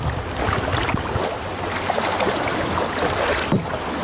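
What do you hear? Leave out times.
Wind noise on the microphone and river water lapping and splashing against a kayak hull, with scattered short splashes from paddling.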